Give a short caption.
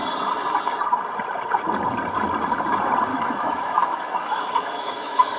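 Underwater bubbling and gurgling of a scuba diver's exhaled air, swelling and easing, with a short hiss several times.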